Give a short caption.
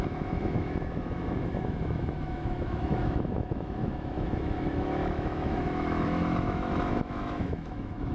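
Yamaha XT250 dual-sport motorcycle's single-cylinder four-stroke engine running on the road, its revs rising and dropping back several times as it accelerates and eases off.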